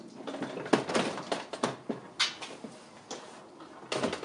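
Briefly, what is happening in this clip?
Plastic trim clips and the inner door panel of a 2016 Jeep Renegade clicking, popping and knocking as the panel is pried off the door. The sharp knocks come irregularly, a dozen or so.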